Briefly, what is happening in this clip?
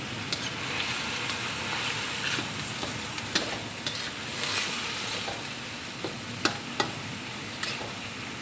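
Tofu and mushrooms sizzling and bubbling in soy-sauce liquid in a wok, a steady hiss. A utensil clicks against the wok now and then as the pan is stirred.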